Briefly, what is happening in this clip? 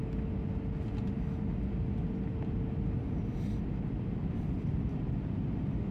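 Airbus A319 cabin noise on the landing approach: the steady roar of the engines and rushing air heard from inside the cabin.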